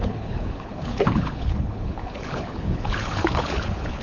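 Wind and water noise on a small fishing boat, with a few short knocks and clicks of handling about a second in and again around three seconds.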